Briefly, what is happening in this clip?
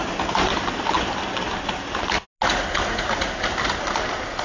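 Hooves of several walking horses clip-clopping on an asphalt street, an irregular patter of knocks that grows fainter as the horses move away.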